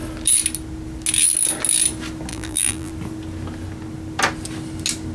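Small metal tools and parts clinking as they are picked up and set down on a steel work table: a few sharp, ringing clinks, with a longer rattle between about one and two seconds in. A faint steady hum runs underneath.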